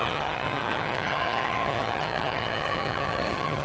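Indistinct chatter of many voices from spectators and officials, a steady hubbub echoing in a large indoor track hall, with no single voice clear.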